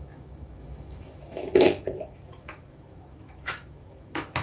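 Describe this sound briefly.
Red plastic screw lid twisted off a glass jar of Lotus Biscoff spread.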